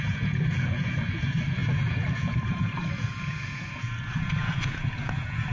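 Underwater noise through a camera housing: a low, churning rumble of scuba divers' exhaled regulator bubbles, with two sharp clicks a little past halfway.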